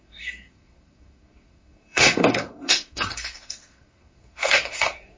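A plastic toy dart blaster being worked by hand: two loud sharp snaps about two and a half seconds apart, each followed by a few smaller plastic clicks, with faint squeaks near the start.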